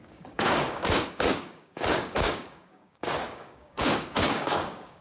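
Glock 19X 9mm pistol fired in quick succession, about eight shots, mostly in close pairs, each followed by a short echoing decay.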